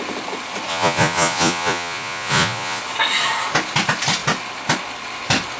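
Irregular sharp little clicks and taps, about a dozen, the loudest near the middle, from a removed chip and small parts being handled at the bench.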